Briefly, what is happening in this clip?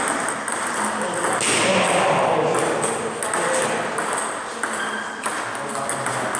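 Table tennis rally: the ball clicking off the bats and bouncing on the table.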